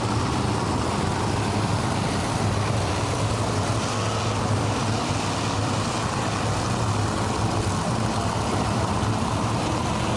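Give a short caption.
Several monster truck engines running steadily together, a loud, unbroken engine noise.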